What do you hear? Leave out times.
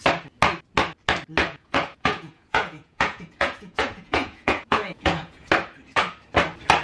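Bare hand repeatedly slapping a sheet of watercolor-painted paper.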